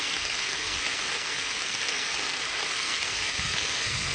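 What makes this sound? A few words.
firework fountain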